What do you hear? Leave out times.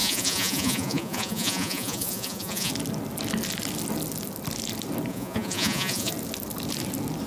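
Wooden chopsticks stirring and tossing stir-fried instant noodles in a thin Sriracha sauce in a ceramic bowl: a continuous wet, sticky squelching with small clicks of the chopsticks against the bowl.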